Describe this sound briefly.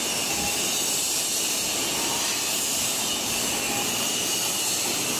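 Tube ice machine running under test: the steady mechanical hum and hiss of its Bitzer piston compressor and air-cooled condenser fans.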